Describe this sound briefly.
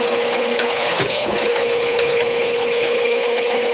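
Motor-driven drain-cleaning machine running steadily on a plugged kitchen drain stack, with a constant hum over a rough, noisy rattle.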